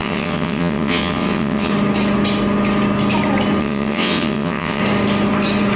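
Long-handled floor squeegees scraping in short, repeated strokes over a concrete floor coated with wet cement resurfacer, over a steady low machine hum.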